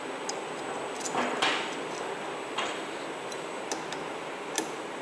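Scattered light metallic clicks and ticks, about one a second, from a Torx T30 bit driver turning screws into the body of a Bosch CP3 high-pressure diesel pump, over a steady hiss.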